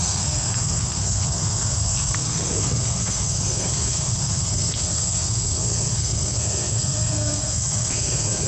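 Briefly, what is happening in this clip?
Steady, high-pitched drone of an insect chorus, unbroken throughout, with a few faint clicks and taps.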